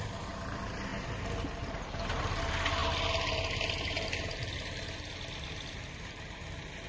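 An engine running steadily, a low hum that swells a little about two and a half seconds in and then slowly eases off.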